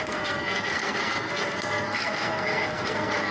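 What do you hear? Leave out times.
Battery-powered ride-on toy ATV driving along a concrete sidewalk: a steady whine from its electric motor and gearbox over the rumble of its plastic wheels on the concrete, with scattered clicks.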